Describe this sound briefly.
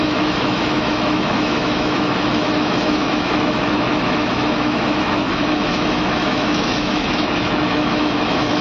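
Bus engine and road noise heard from inside the driver's cab while driving along: a loud, even drone with a steady hum running through it.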